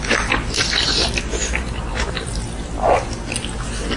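Close-miked chewing and wet mouth smacks as mouthfuls of cheesy corn are eaten, with scattered short clicks.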